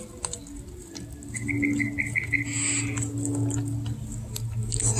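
A terrier nibbling kernels off a corn cob held in a hand: faint crunches and clicks of its teeth, over a steady low hum.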